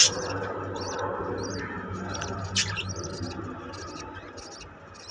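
Budgerigars chirping: short high chirps repeated a few times a second, with a loud rasping call right at the start and another about two and a half seconds in, over a steady low hum.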